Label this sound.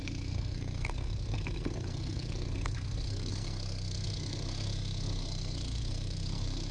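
motorbike engine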